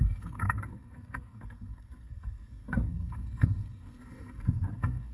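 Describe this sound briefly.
Wind buffeting the microphone in uneven gusts over water rushing and splashing along the hull of a heeled sailing yacht under way, with occasional knocks and slaps from the boat.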